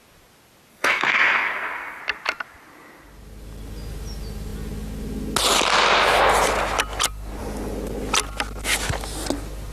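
A .22LR rimfire rifle, the Lithgow LA101, fired offhand twice, about 0.8 s in and about 5 s in; each shot is a sharp crack followed by a fading echo, with several shorter sharp clicks between the shots.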